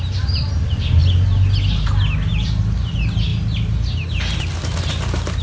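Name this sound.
duckling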